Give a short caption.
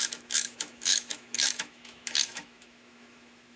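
Socket ratchet clicking as it is swung back and forth to tighten a carburetor mounting nut through a long extension.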